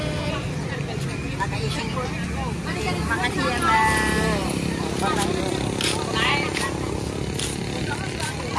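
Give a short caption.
Several people talking at once at an outdoor street market, over a steady low rumble of traffic and motorcycle engines.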